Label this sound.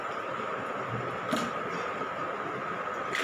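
bucket handle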